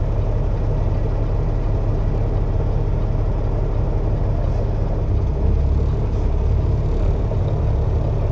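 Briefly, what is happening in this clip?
Semi-truck diesel engine running, heard from inside the cab as a steady low hum.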